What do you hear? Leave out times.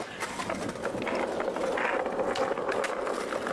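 Skateboard wheels rolling over stone paving slabs with a steady rumble, broken again and again by sharp clacks and knocks of the board.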